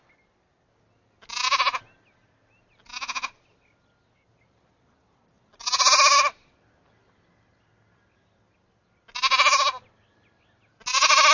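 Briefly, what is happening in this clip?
Lamb bleating.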